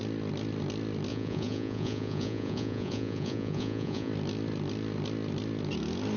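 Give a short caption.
Riding lawn mower engine running with a regular pulsing beat.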